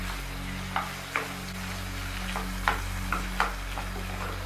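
Cubes of swordfish and tomato frying in oil in a nonstick pan with a steady soft sizzle, while a wooden spatula stirs them, knocking against the pan a few times.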